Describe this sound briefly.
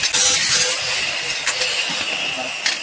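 Stick (arc) welding on steel: the arc crackles in on-and-off bursts.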